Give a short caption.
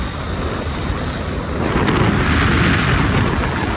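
Wind buffeting the microphone over a steady low rumble.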